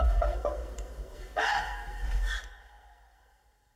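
Short, falling vocal blips and breathy sounds from the singers' voices over a low hum, then a louder vocal burst about one and a half seconds in; the sound fades out to nothing about three seconds in.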